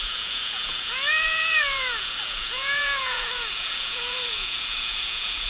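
A small child's voice making drawn-out whining cries, three in a row, each rising and then falling in pitch, over a steady background hiss.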